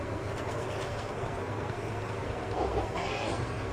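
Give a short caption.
A person chewing a bite of chocolate chip cookie with crisp, crunchy edges. It is faint.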